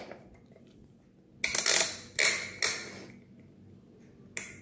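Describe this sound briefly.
Whole roasted coffee beans poured from a small steel cup into a burr grinder's plastic hopper.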